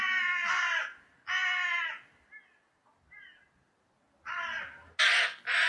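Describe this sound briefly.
Hooded crow giving harsh, agitated caws while fighting a hawk.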